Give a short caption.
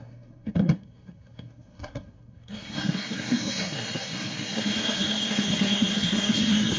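A few clicks and handling knocks.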